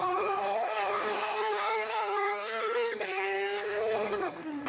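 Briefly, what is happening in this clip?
Kart cross buggies' high-revving motorcycle engines at full throttle, the pitch repeatedly climbing to near 16,000 rpm and dropping at each gear change and downshift, over several separate runs.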